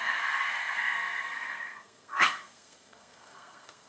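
A man's long breathy sound of about two seconds, then one short, sharp breath through the nose about two and a half seconds in.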